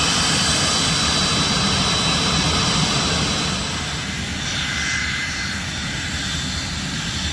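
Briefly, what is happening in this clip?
SIAI-Marchetti S.211 jet trainers taxiing, their Pratt & Whitney JT15D turbofans running with a steady high whine over engine noise.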